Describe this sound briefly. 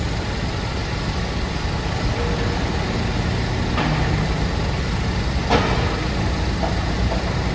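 Hyundai grapple-crane recycling truck's engine running at low revs as the truck creeps forward, a steady low rumble.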